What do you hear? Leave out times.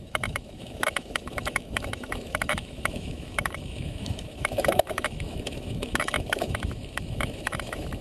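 Mountain bike ridden through a flooded, muddy track.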